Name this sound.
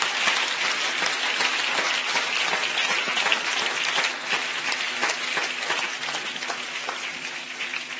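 applause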